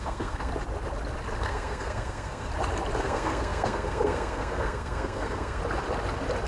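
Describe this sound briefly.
Steady wind rumble on the microphone over the wash of the sea against breakwater rocks.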